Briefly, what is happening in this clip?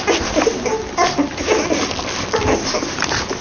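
Two-week-old Welsh springer spaniel puppies nursing: a scatter of short, high little squeaks with quick clicks of suckling throughout.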